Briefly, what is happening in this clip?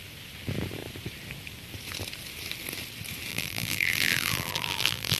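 Rustling and crackling of dry leaves, twigs and moss on the forest floor as hands and feet move through the undergrowth and part the litter around a porcini mushroom, in many short irregular crackles.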